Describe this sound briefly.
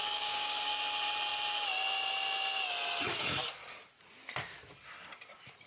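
Electric drill driving a 3/32-inch bit into the chassis to make a small hole for a switch's locating tab.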